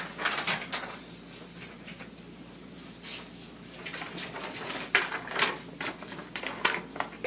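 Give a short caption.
Sheets of drawing paper rustling and crinkling as they are handled and shuffled, in irregular bursts.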